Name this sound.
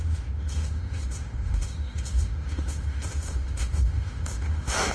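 footsteps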